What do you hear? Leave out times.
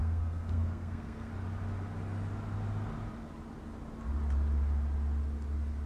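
Industrial lockstitch sewing machine sewing through gathered fabric in two runs.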